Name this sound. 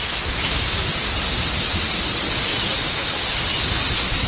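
ambient noise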